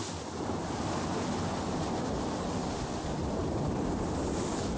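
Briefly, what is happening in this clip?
Rough sea surging against a rocky shore: a continuous rush of surf.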